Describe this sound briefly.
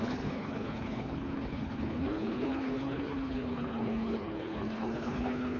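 Drag-racing pickup truck engines: one climbs steeply in pitch as a truck accelerates away early on.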